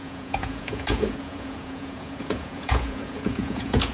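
Small clicks and taps of fingers working cable connectors loose from a circuit board and handling the plastic housing: half a dozen separate sharp clicks, the two loudest about two seconds apart.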